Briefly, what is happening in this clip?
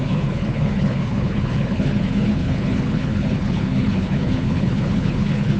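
Vaporetto water bus's engine running steadily as the boat moves along, a constant low hum under an even rushing noise.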